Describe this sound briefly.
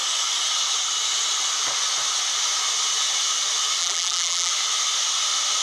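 Large sawmill band saw cutting lengthwise through a log as it is pushed along on its carriage: a loud, steady, high hiss.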